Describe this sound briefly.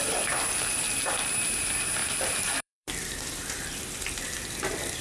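Oil sizzling steadily in a frying pan of fried chicken pieces, with light clicks of a metal slotted spoon against the pan as the pieces are lifted out.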